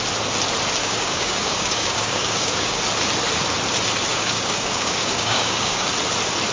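A steady, even hiss like falling rain, with no breaks or separate sounds.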